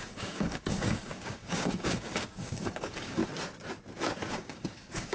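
Cardboard box and packing materials being handled: rustling and crackling with a few sharp knocks and taps, the loudest about two-thirds of half a second in.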